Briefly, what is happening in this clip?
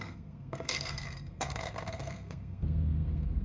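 Empty aerosol spray paint can handled on a wooden table: a string of irregular metallic clinks and scrapes as the can is moved and its plastic cap is pulled off.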